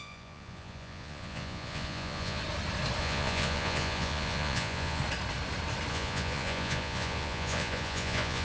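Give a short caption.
Locomotive-hauled track-laying work train rumbling steadily along the rails.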